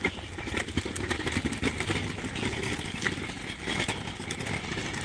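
Small plastic wheels of a pushchair and a child's kick scooter rolling and rattling over rough asphalt, a steady rumbling noise with many small clicks and knocks, mixed with footsteps.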